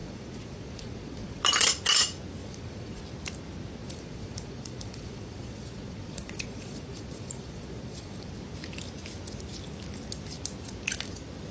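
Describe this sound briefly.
Pink slime handled by hand and pulled from a small clear plastic tub.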